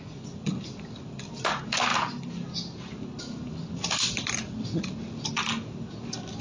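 Cut-up pieces of CD clicking and clattering as they are picked up and handled on a tabletop, in several separate clusters of sharp clicks, over a faint low hum.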